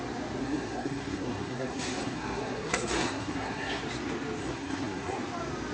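Indistinct background voices over a steady rumble of city street noise, with a couple of sharp clicks about two and three seconds in.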